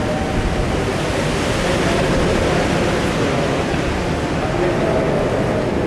C., Centro, Mérida, Yuc., Mexique - Merida - espace sonore
Merida - Mexique
Un espace sonore empli de quiétude à l'intérieur du "Passage de la Révolution"